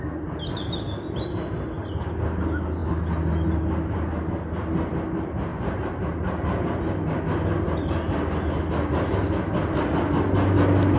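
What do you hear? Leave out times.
Steam train approaching in the distance, its rumble growing steadily louder, with songbirds chirping over it.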